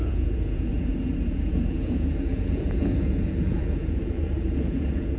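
Green-painted conventional passenger train carriages rolling past a station platform: a steady low rumble.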